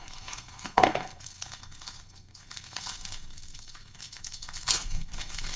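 Plastic trading card pack wrapper crinkling as it is torn open and a card is pulled out by hand: a run of fine crackles, louder about half a second in and again near the end.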